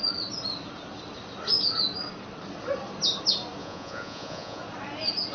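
Small birds chirping: four short, high calls a second or so apart, over a faint steady background.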